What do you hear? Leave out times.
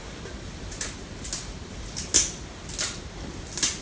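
Fresh curly kale leaves being torn and stripped off their tough stems by hand.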